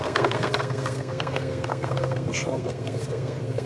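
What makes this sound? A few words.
manuscript pages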